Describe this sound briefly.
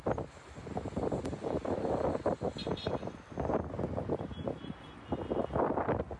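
Outdoor street noise.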